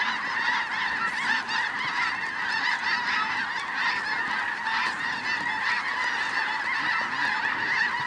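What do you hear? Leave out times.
A large flock of snow geese calling overhead, a dense continuous chorus of overlapping honks and yelps.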